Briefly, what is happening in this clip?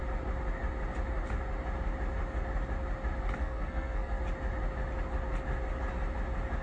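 Engine idling steadily: a constant low rumble with a steady hum, with a few faint clicks.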